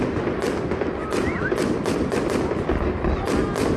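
Aerial fireworks going off in rapid succession: sharp shell bangs several times a second over a constant din of smaller bursts.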